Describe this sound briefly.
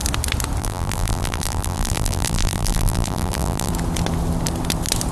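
Bonfire crackling, with frequent sharp pops and snaps.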